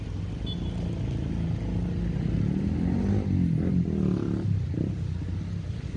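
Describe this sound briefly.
Motor vehicle engine running with a steady low rumble of road and wind noise.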